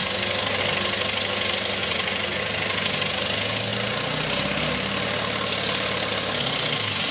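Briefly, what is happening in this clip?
Ford 7.3L Power Stroke V8 turbo diesel starting and running through a straight-pipe exhaust, with engine speed raised in steps.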